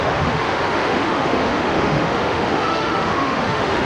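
Ocean surf breaking and washing through the shallows, a steady rushing noise.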